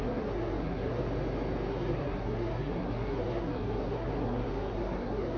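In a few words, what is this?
machine hum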